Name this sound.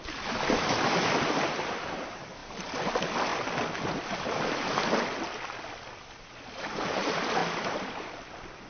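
ocean waves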